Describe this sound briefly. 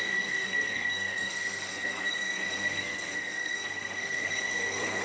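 Inline pail filling and lidding machine running.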